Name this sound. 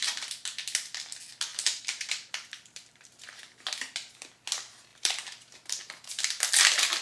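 foil wrapper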